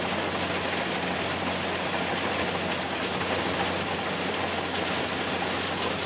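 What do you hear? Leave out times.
Kubota rice combine harvester running steadily under load: a continuous engine hum mixed with the clatter of its cutting, threshing and conveying machinery as it harvests rice.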